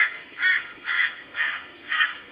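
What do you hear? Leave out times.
Torresian crows calling: a run of about seven short caws.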